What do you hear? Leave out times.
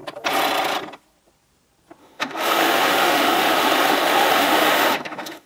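Domestic sewing machine stitching strips of cotton fabric together.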